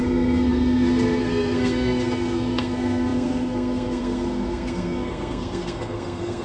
Soundscapes > Urban
Berlin - Metro Zoem 2
I recorded this while visiting Berlin in 2022 on a Zoom field recorder.
fieldrecorder, public-transport, traveling, berlin, germany